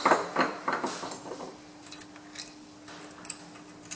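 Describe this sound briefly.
A sharp metallic knock.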